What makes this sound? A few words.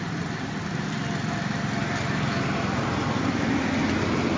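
background rumble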